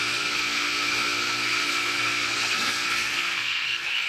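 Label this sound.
boat motor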